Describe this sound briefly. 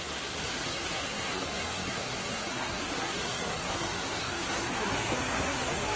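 A fast-flowing, swollen river churning through rapids.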